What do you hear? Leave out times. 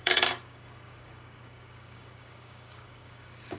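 Pencils being put down and picked up on a table by a watercolour palette, giving short clicks and clatters.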